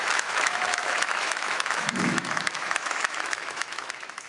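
Audience applauding a stage performance, dense clapping that fades out near the end.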